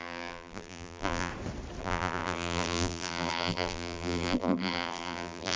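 Irregular rustling and soft knocks as a person lowers herself from sitting onto her back on a yoga mat.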